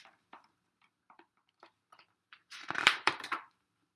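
Paper pages of a picture book being handled and turned: a few small rustles and taps, then a louder page-turning rustle about three seconds in.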